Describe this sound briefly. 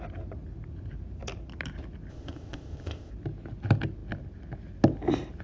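Scattered light plastic clicks and taps as snap-on lids are pressed onto plastic Scentsy wax pods and the plastic container around them is handled.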